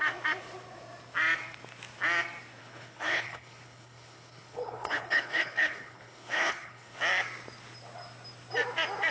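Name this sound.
duck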